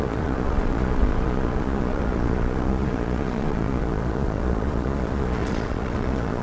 berlin: friedelstraße - the city, the country & me: night-time ambience
the city, the country & me: december 4, 2013